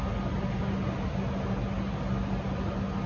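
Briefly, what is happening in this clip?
Steady drone of a V/Line VLocity diesel railcar's engines, with a thin high whine held on top.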